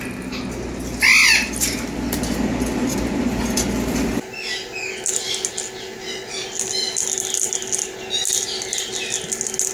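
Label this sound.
parrot, rattle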